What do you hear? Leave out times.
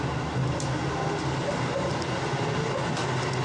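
Seibu 2000-series electric commuter train running, heard from the driver's cab: a steady low hum under wheel-on-rail noise, growing gradually louder.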